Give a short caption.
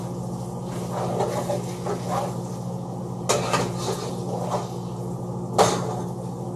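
A spoon stirring a pot of simmering beef picadillo, with scattered knocks and clinks against the pot.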